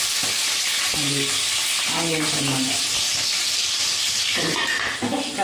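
Chopped onions sizzling in hot oil with the tempering in a steel kadai on a gas stove, a steady frying hiss. Near the end a spoon stirs and scrapes in the pan.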